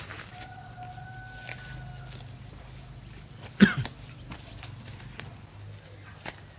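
A rooster crowing, one long held call lasting about two seconds, over scattered clicks and rustles of weeds being pulled up by hand. About three and a half seconds in comes a short, sharp sound that drops in pitch, the loudest thing here.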